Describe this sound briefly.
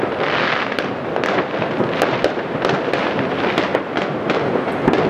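Fireworks and firecrackers going off all over a city: a continuous din of many distant bangs and crackles, with louder single bangs standing out now and then.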